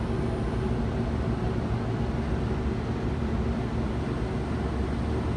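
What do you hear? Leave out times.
Steady low rumble and hum inside a moving Ferris wheel gondola.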